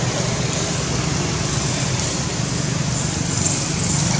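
Steady low rumble of outdoor background noise, even throughout, with no distinct calls or knocks.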